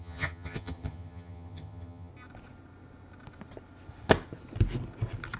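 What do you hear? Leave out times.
Trading cards being handled on a table: light rustles and flicks of the cards.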